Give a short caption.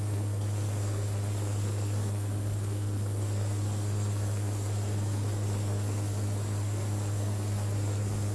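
Steady drone of a KC-130J Hercules's four turboprop engines and propellers heard inside the cabin: a strong low hum with an even hiss over it.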